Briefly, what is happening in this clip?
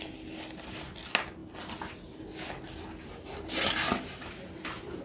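A sheet of paper being picked up and handled on a tabletop, with a few short rustles and scrapes.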